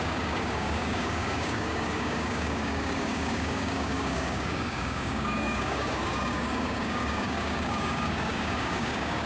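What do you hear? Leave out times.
Diesel engine of a Shantui DH17C2 crawler bulldozer running steadily under load as it pushes rock, together with other heavy earthmoving machines working close by.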